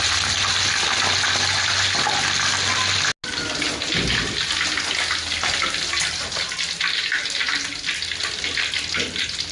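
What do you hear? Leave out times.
Fish frying in a wok of hot oil.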